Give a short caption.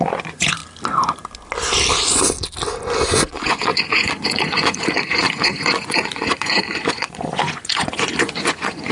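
Close-miked eating sounds: wet chewing and smacking of pork rice soup, with the clicks of wooden chopsticks against a ceramic bowl.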